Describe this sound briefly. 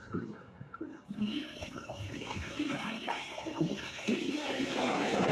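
Sea waves surging and washing over shore rocks.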